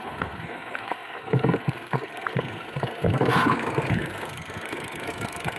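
Mountain bike rolling over a gravel track: tyres crunching on loose stones, with many short knocks and rattles from the bike over bumps, heard from a handlebar-mounted camera.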